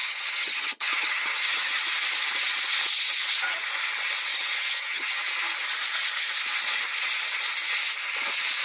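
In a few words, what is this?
blow torch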